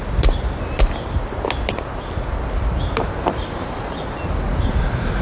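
Rock hammer striking a basalt outcrop: three sharp blows about half a second apart, then a few lighter clinks of rock as a fresh piece is chipped off.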